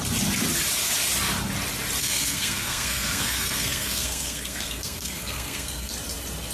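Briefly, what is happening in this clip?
Shower water spraying onto a dog's wet coat and the stall floor as it is rinsed.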